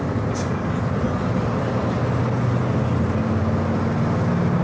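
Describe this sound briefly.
Vehicle engine drone with tyre and road noise, heard from inside the cabin; the engine's pitch steps up and down several times as it runs.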